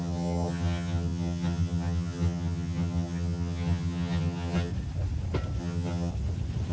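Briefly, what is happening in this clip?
Steam locomotive Camelot, a BR Standard Class 5, and its train running along the line, heard from on board: a steady low rumble of wheels on rail.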